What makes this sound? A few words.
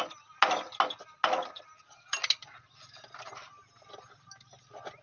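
hammer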